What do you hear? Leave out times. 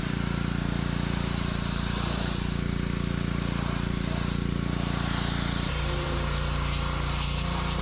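Gas-engine pressure washer running steadily, with the hiss of its high-pressure spray blasting dirt off a fiberglass boat hull.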